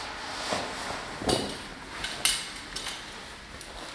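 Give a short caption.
A few sharp knocks and clatters over a steady hiss.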